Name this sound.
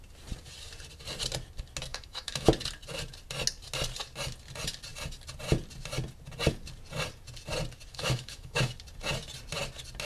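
leather lace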